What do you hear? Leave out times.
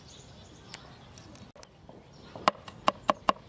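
Cleaver chopping peeled garlic cloves on a wooden cutting board.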